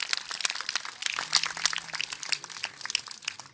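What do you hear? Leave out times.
Audience applauding.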